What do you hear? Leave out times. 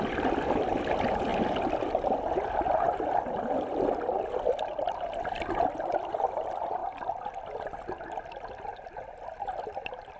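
Water rushing and gurgling around an underwater camera as it moves through the sea.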